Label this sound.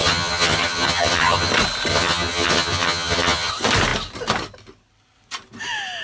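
slapping machine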